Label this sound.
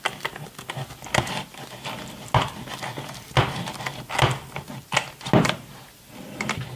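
drill chuck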